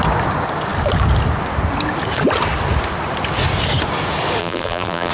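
Water splashing and sloshing as a hooked mirror carp thrashes at the surface and is drawn into a landing net, with several sharper splashes scattered through.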